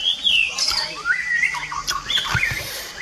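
Small birds chirping with quick rising and falling calls, over scattered wet clicks and smacks of a man chewing honeycomb; he hums 'mm' at the start and speaks briefly near the end.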